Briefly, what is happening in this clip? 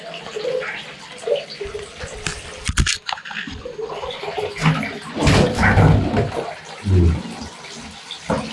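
Low, indistinct speech in short bursts, with intermittent sharp knocks and rattles of a wire bird cage being handled.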